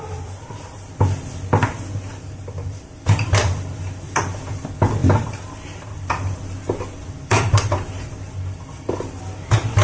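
Rolling pin knocking and rolling on a wooden board as a ball of dough is rolled out into a round for a paratha: irregular light knocks, the loudest about seven and a half and nine and a half seconds in.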